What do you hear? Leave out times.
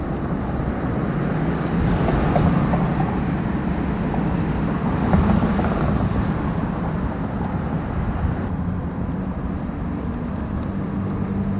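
Downtown street traffic: a steady hum of engines.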